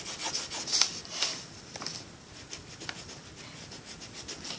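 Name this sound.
pencil on paper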